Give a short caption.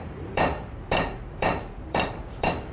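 Blacksmith's hand hammer striking hot iron on an anvil.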